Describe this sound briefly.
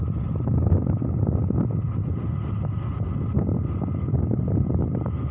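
Wind buffeting the microphone of a moving vehicle, over a steady low rumble of the vehicle and its tyres on the road, with a thin steady whine.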